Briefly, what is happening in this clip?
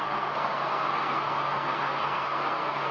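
Airbus A320-211 airliner's CFM56 jet engines running as the aircraft taxis past.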